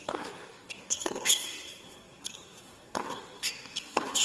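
Tennis ball on a hard court: sharp pops of the ball bouncing and being struck by rackets, spaced about a second apart, with short high squeaks of sneakers on the court surface.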